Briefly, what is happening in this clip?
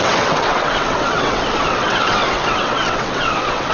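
Sea waves washing onto a rocky shore: a steady surf hiss that swells into several louder surges as waves break, with some wind.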